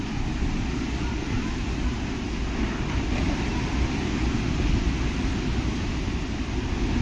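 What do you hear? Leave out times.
Cyclone winds and driving rain.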